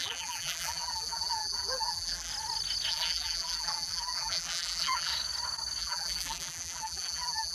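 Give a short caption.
Outdoor birds and insects: a steady high insect buzz that pulses and keeps up throughout.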